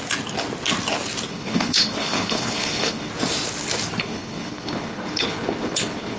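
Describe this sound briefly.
Close-up eating sounds: a person chewing and crunching rice and raw cabbage leaf with wet mouth clicks, with fingers mixing rice on a steel plate.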